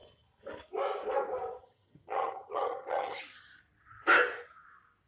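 Tan short-haired dog barking, about five barks spread over a few seconds, the last two the loudest.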